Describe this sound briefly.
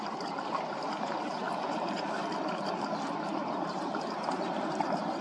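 Dog lapping water from a bowl, a steady wet sound with many small clicks.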